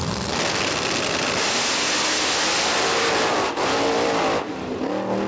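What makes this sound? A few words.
race car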